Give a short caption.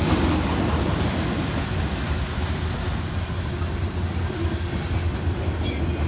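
A CSX mixed freight train's cars (tank cars, boxcars and covered hoppers) rolling steadily past: a continuous rumble and rattle of steel wheels on the rails.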